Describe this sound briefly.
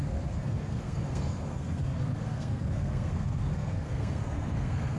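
Road traffic at a busy intersection, a steady low rumble.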